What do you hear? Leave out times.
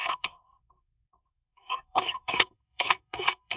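A cat's face and fur brushing and rubbing right against a CCTV camera's microphone: short scratchy rustles that start in a brief cluster, pause.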